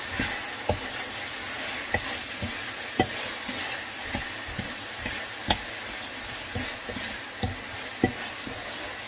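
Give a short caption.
Beef and sliced onions sizzling in a nonstick skillet, a steady frying hiss that slowly fades. A wooden spoon stirring and scraping the pan gives scattered short knocks throughout.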